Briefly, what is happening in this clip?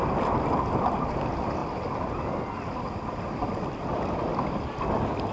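Wind rushing over the microphone, mixed with water noise from a sailing yacht under way, a steady rushing with no distinct events.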